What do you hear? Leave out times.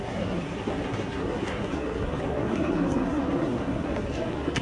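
Street din of idling cars with low rumble and indistinct voices of a crowd.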